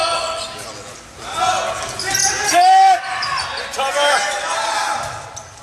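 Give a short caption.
Volleyball rally in an echoing gymnasium: sharp smacks of the ball being hit, mixed with loud shouts and yells from players and spectators.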